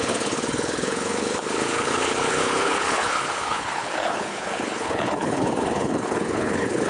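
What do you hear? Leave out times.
1958 BMW Isetta 300's small 298 cc single-cylinder engine running as the car drives. The note climbs in pitch as it accelerates and drops back at each gear change.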